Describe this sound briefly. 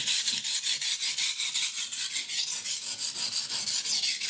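Steel knife blade scraping back and forth on the coarse side of a cheap wet whetstone in rapid, regular sharpening strokes.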